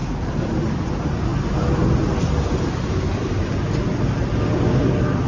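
Riverboat engine running with a steady low drone, under an even rush of wind and water noise.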